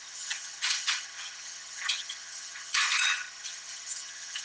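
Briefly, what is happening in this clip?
A cooked crab's shell cracking and crunching as it is pried apart by hand: a run of sharp, irregular cracks and crunches.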